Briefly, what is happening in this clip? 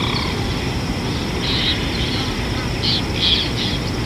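Natural ambience.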